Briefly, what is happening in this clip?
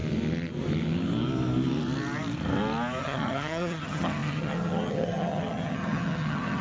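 Motocross dirt bike engines revving on the track, several at once, their pitch repeatedly climbing and dropping as the riders accelerate and shift gears.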